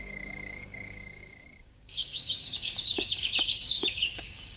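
A steady high insect trill, like crickets at night, for nearly two seconds; after a brief gap, birds chirp in quick repeated high notes.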